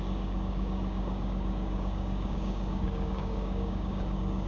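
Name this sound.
diesel engine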